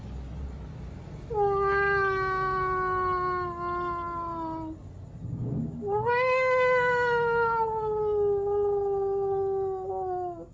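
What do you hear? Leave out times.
Domestic cat yowling.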